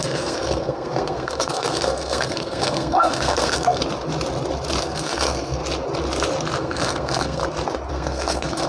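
Plastic packaging, a clear plastic bag and bubble wrap, crinkling and rustling irregularly as it is handled and unwrapped by hand.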